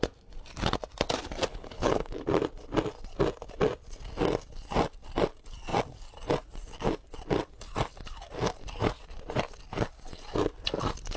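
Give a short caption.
Crushed ice crunching as it is bitten and chewed close to the microphone, a rapid, unbroken run of crunches.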